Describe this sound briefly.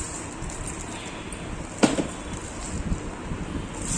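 Plastic wrapping and a cardboard box rustling as a wrapped water bottle is pulled out of its packaging.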